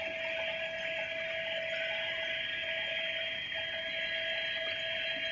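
Helicopter cabin noise in level flight, heard from inside the cockpit: the turbine engine and rotor drive whine on a few unchanging high tones over a constant rushing noise.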